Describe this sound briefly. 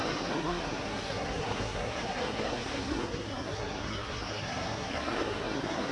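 Ocean surf washing onto the beach, with wind gusting against the microphone.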